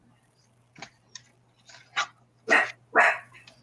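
A dog barking: a few short barks, then two louder ones near the end, irritated by a recurring beeping noise in the house.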